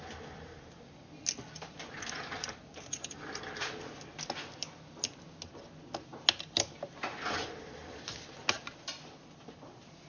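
Irregular sharp clicks and light clatter of small hard objects being handled, most of them between about one and a half and eight and a half seconds in, over a faint low steady hum.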